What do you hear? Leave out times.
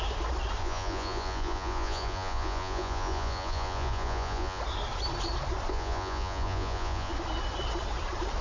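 Shallow creek water running steadily over rocks, a constant trickling babble, with faint short high chirps scattered through.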